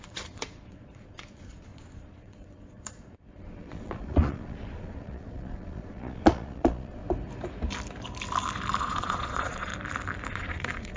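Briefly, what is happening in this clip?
Tea-bag sachets torn open and crinkled by hand, with a run of small crackles and rustles as the tea bags go into ceramic mugs. A few sharp knocks follow.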